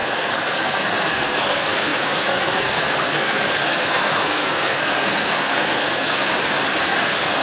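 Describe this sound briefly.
Heavy rain pouring down, a steady loud hiss.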